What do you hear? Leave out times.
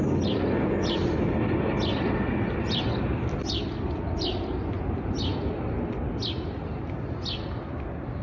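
Jet airliner passing low overhead on final approach to land.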